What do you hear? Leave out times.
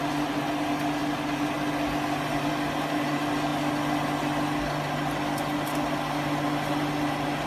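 Steady hum of a kitchen appliance's fan motor running at an even pitch.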